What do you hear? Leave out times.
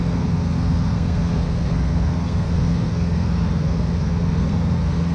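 Piper Warrior II's four-cylinder Lycoming engine and propeller running steadily in flight, a constant drone heard from inside the cabin.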